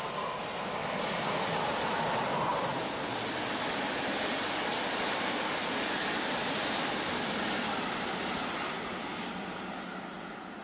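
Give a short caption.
Electric train passing on the rails.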